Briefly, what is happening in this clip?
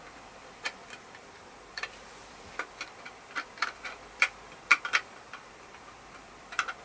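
Irregular small sharp clicks and ticks of hands working at the rear bayonet mount of a Tamron SP 150-600mm G2 telephoto lens, with its cap off and a TAP-in Console being fitted. The clicks are scattered and faint.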